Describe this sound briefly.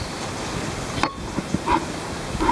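Handling noise from a polyester eight-strand plaited rope being worked with a wooden-handled splicing tool on a tabletop: scattered soft rubs and low thumps.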